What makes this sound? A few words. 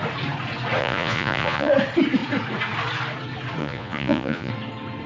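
water splashing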